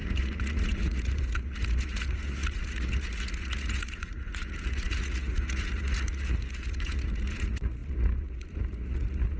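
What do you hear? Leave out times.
Wind buffeting the microphone of a motorcycle-mounted camera while riding on a wet road, with the motorcycle engine's steady note running underneath.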